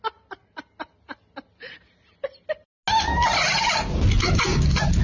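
Baby chick peeping in short, separate calls, about four a second. About two and a half seconds in, a sudden loud stretch of dense noise takes over, with a drawn-out wailing call.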